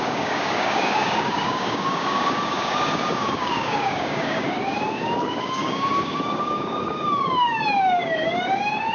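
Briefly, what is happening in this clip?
Convoy of vehicles driving past with steady road noise.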